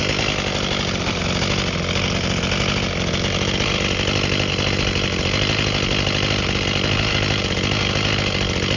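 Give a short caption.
Echo CS-440 two-stroke chainsaw warming up: six quick throttle blips, each revving up and dropping back.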